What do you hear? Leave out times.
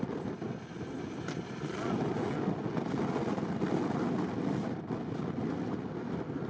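Lifted ZAZ off-road car's engine running under load as its wheels spin in swamp mud, throwing mud and water, with wind on the microphone.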